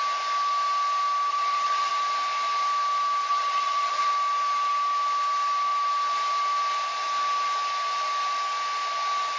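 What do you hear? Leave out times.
HVLP turbine paint-spray unit running steadily while its gun sprays liquid rubber dip: a constant high whine over a rush of air.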